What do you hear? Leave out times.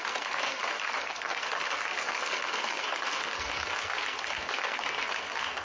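Audience applauding: a dense, steady clatter of many hands clapping at once.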